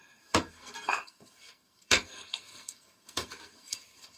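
About six sharp knocks and clinks of hard objects being handled, spaced irregularly with short quiet gaps between them.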